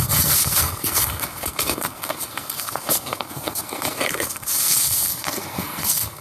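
Scattered light knocks and taps at an uneven pace, with one sharper knock about four seconds in.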